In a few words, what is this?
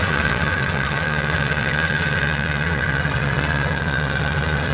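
diesel locomotive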